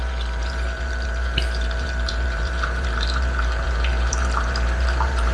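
De'Longhi La Specialista espresso machine's vibratory pump humming steadily while it extracts a shot, with espresso trickling into the cup.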